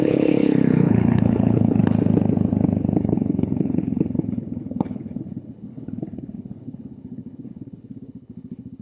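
Motorcycle passing on a dirt road: its engine drops in pitch about a second in, then fades steadily as it rides away. Two sharp clicks are heard during the fade.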